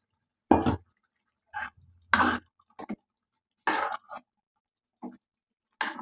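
Metal ladle stirring thick spinach gravy in a kadhai: about eight short, wet scrapes and plops, irregularly spaced, with silence in between.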